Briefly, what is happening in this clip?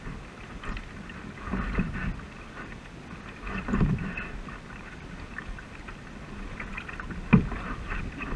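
Water rushing and splashing along the hull of a racing canoe under paddle, with scattered sharp splashes and knocks from the paddle strokes at irregular moments.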